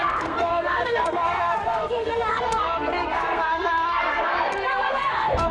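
Several people yelling and screaming over one another in a hair-pulling scuffle, a steady din of overlapping voices with no clear words.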